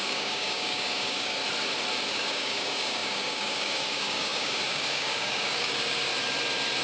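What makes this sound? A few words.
saw motor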